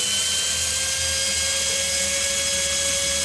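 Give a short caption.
Bench drill press running and drilling a hole through a metal strip.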